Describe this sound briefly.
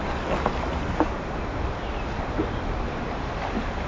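Shallow rocky creek rushing steadily as it riffles past an open canoe, with a few short knocks and splashes scattered through it.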